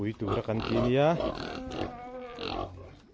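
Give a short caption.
Domestic pigs grunting in their pen, under a man talking.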